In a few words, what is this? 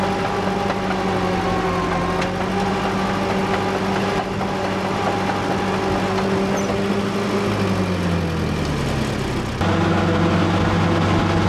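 bulldozer engine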